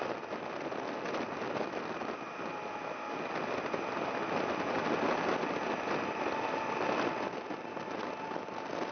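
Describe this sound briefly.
Motorcycle riding at about 65–70 km/h: steady wind rush over the microphone, with the engine's note faintly underneath.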